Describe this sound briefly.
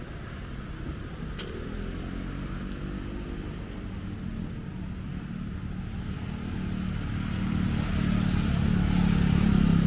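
Road traffic going by: cars and motorbikes passing.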